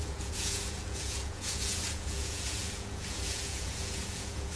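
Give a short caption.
JR East 719 series electric train heard running from on board.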